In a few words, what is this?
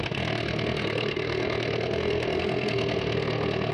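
motorcycle engine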